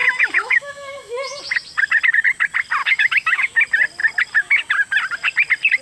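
Young yellow-vented bulbul singing a fast run of bubbly, chattering notes. About half a second in, the chatter breaks off for roughly a second while a lower, drawn-out call sounds, then resumes.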